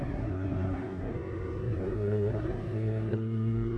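Kawasaki Ninja H2's supercharged inline-four running under light throttle while riding, its pitch creeping slowly up and easing a little just past three seconds in, with wind rush over it.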